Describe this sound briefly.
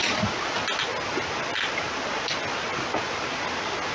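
Computer mouse clicks and scroll-wheel ticks, scattered and irregular.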